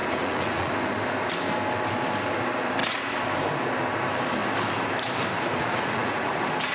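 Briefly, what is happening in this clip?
Industrial film laminating machine running.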